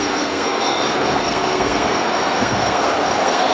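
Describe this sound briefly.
Insects trilling steadily in a fast, even pulse.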